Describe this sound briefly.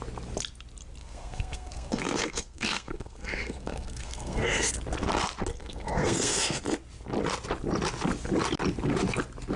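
Close-miked chewing and crunching of a mouthful of Chapagetti black-bean instant noodles and napa cabbage kimchi, with many irregular crunches and clicks and a steady low hum underneath.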